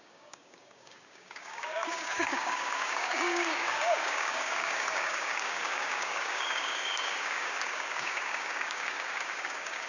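A large audience applauding. The applause breaks out about one and a half seconds in after a brief hush, with a few voices calling out as it starts, then holds steady and slowly tapers toward the end.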